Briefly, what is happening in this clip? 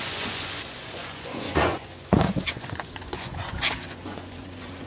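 Hamburger patty sizzling as it cooks on a burning wooden skateboard deck.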